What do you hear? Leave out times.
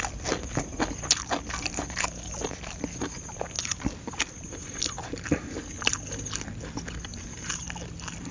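A person chewing a mouthful of koi salad with fresh vegetables, close to the microphone: irregular wet mouth clicks and crunches.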